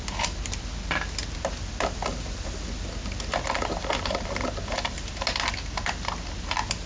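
Irregular small clicks and taps of hand work on a GY6 scooter's plastic cooling fan: an 8mm nut driver backs out the last fan bolts and the fan is handled and lifted off its flywheel, over a faint low hum.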